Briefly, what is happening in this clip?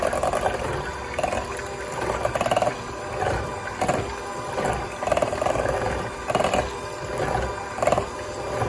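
Electric hand mixer running steadily, its beaters whisking raw eggs in a stainless steel bowl.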